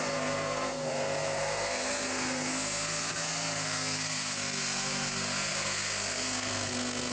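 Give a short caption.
1977 Ford XC Falcon ute doing a burnout.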